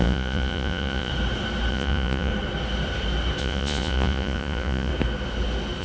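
Interior running sound of a refurbished Tokyo Waterfront Area Rapid Transit 70-000 series electric train cruising between stations. It is a steady low rumble of wheels on rail with a steady whine at even pitch and a few sharp clicks.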